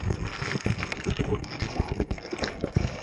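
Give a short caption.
Small waterfall's water rushing steadily.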